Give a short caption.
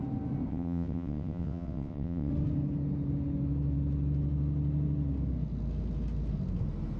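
A bus heard from inside the passenger saloon, driving along.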